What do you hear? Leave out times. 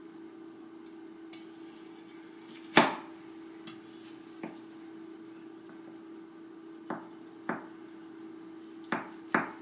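Cleaver knocking on a wooden cutting board, breaking up clumps of frozen leftover rice: about seventeen separate knocks at irregular spacing, some in quick pairs.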